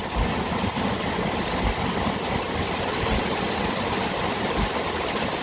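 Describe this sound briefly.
Heavy rain falling on a car's roof and windshield, heard from inside the cabin as a steady rushing noise.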